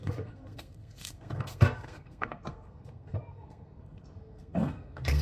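Scattered clicks and light metallic clinks as steel caster wheels are fitted under the drum of a wet-and-dry vacuum cleaner. A sharper knock comes about one and a half seconds in, and heavier handling thumps come near the end.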